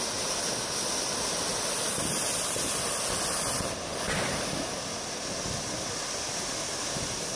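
Several anar (flower-pot fountain fireworks) burning together, a steady rushing hiss of spraying sparks, with a short crack about four seconds in.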